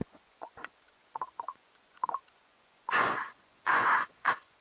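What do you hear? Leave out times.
Underwater sound picked up by a GoPro in its waterproof housing.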